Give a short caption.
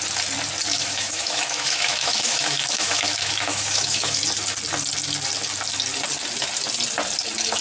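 Cornflour-coated boiled chickpeas deep-frying in hot mustard oil in a kadhai: a steady, dense sizzle full of small crackles.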